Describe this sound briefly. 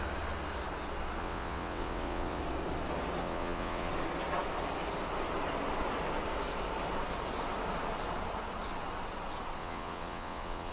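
Loud, steady, shrill chorus of insects.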